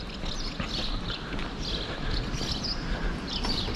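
Small birds chirping in short, scattered calls, over a faint low rumble.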